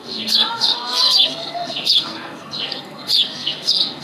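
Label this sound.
bird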